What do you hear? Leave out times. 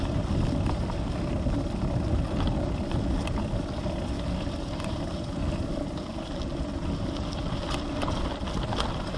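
Genesis Croix de Fer 10 gravel bike ridden along a dirt forest track, heard from a handlebar-mounted camera: a steady rolling rumble with rattle, and occasional knocks as it jolts over bumps.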